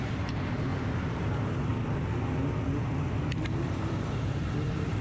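Vintage two-stroke snowmobile engines idling together in a steady low rumble, the nearest being the rider's own sled. A couple of short sharp clicks come about three and a half seconds in.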